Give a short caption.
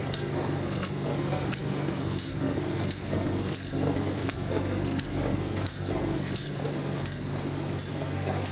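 Ryobi 522H two-colour sheet-fed offset printing press running: a steady low hum with a fast, even mechanical clatter.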